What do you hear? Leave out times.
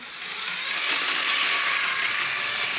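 Lego 9V train running on plastic track: the motor whines with a slightly wavering pitch over the wheel rattle, in long runs that stop and start.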